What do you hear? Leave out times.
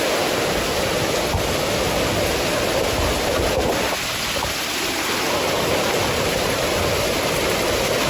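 Heavy thunderstorm rain falling steadily, with a few short sharp cracks over it.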